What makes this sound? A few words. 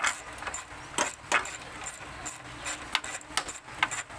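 ratchet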